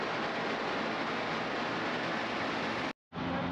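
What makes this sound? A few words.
noise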